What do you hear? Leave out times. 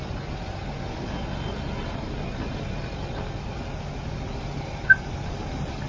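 Ural sidecar motorcycle's boxer-twin engine running at road speed, with steady wind and tyre noise.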